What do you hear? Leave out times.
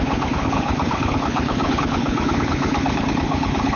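Single-cylinder diesel engine of a two-wheel tractor running steadily, with rapid, even firing pulses, while it drives a water pump by a V-belt.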